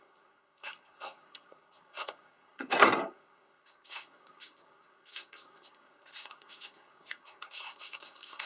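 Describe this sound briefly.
Plastic wrapper being snipped and torn off a plastic toy capsule.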